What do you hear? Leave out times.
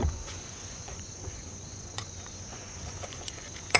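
Steady high insect chirring, with a few sharp clicks and clinks of metal and glass as a hurricane oil lantern is handled.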